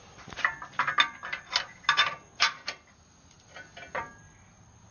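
Sharp metal clicks and clinks, about eight in the first three seconds and a couple of fainter ones near four seconds, as steel bolts and a bolt strip are handled and fitted into a pickup truck's frame rail by hand.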